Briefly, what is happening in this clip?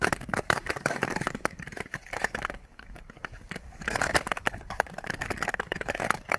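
Ice skates gliding and scraping over thin, clear lake ice, with many sharp crackles and clicks from the ice.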